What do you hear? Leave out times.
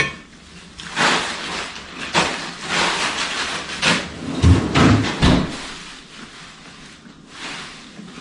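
Chewing crispy food, with a fork clinking and knocking on a plate.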